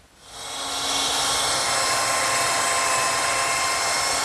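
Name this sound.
belt sander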